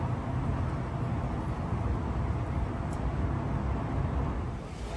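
Steady outdoor rumble of engine and traffic noise, with a low, even hum underneath.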